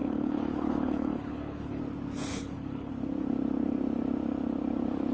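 Motorcycle engine running steadily beneath the rider, easing off about one and a half seconds in and picking up again a couple of seconds later. A short sniff from the cold-nosed rider cuts in near the middle.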